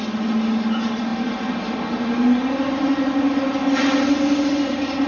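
Gravel spreader truck running as it creeps forward spreading gravel through its conveyor: a steady drone whose pitch climbs slightly about two and a half seconds in, with a brief hiss about four seconds in.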